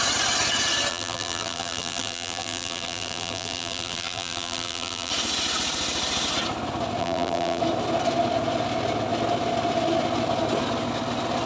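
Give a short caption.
Homemade bench circular saw ripping a mahogany slab lengthwise. There are three long cuts.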